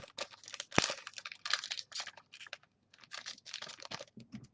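Wrapper of a Panini Contenders football card pack being torn open and crinkled: a rapid, irregular run of crackles with a sharp snap about a second in. The pack is tough to open.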